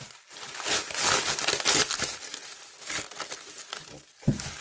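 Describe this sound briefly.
Clear plastic wrap crinkling and rustling in irregular bursts as it is pulled off a wooden item by hand.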